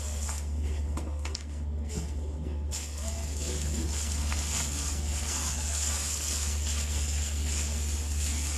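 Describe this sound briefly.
Aluminium foil crinkling and plastic bags rustling as foil-wrapped takeaway food trays are handled.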